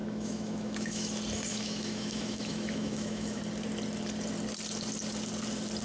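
Cornmeal-battered lobster tails going into hot oil in a pot and deep-frying: oil sizzling and crackling with many small pops, starting about half a second in, with one sharper pop near the end. A steady low hum runs underneath.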